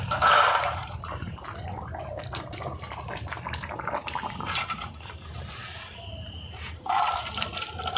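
Thick potato curry (alur dum) sloshing as it is tipped from a kadai into a metal bowl. The sloshing is loudest about half a second in and again near the end, with small clicks and knocks of metal throughout.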